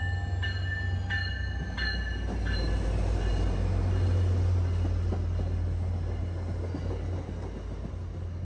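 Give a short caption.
A diesel-hauled MBTA commuter train approaches and passes.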